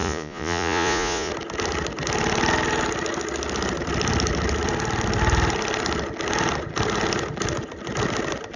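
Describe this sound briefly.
Quilting machine stitching steadily.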